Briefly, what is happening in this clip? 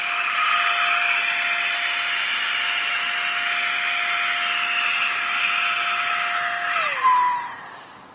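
Small electric air pump running with a steady whine as it inflates a sleeping pad, its pitch creeping up slightly as the pad fills.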